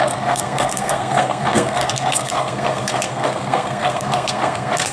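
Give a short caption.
Clicks and plastic rattles as toy engines are picked up and handled.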